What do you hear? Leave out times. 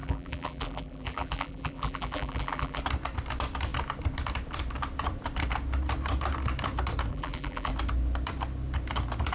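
Continuous typing on an IBM PCjr chiclet keyboard, its stiff rubber-dome keys clattering in quick, uneven runs with a couple of brief pauses.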